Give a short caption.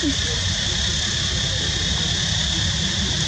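Steady, continuous insect chorus, a high even drone that does not let up, with faint voices in the background.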